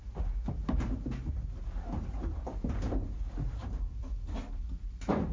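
Irregular knocks and clanks of a man climbing a metal ladder up through a hatch inside a flying boat's metal hull, over a low steady hum.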